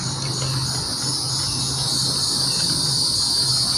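Steady chorus of crickets chirping, a continuous high-pitched trill, with a faint low hum underneath.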